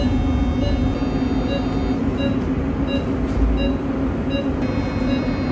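Steady hum of catheterization-lab equipment, with a patient monitor beeping about once every two-thirds of a second in time with the pulse.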